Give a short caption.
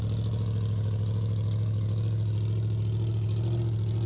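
Jeep Wrangler YJ's swapped 6.0-litre LS V8 with headers, working through deep water.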